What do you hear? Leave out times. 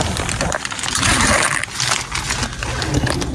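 Plastic sheeting crinkling and crackling in scattered small clicks.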